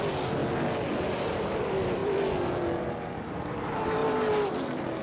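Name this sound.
race car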